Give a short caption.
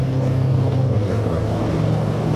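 Twin Evinrude 250 two-stroke outboard engines on a Hydra-Sports center-console boat running under way, a steady engine drone that shifts in pitch a few times, over the rush of water and wind.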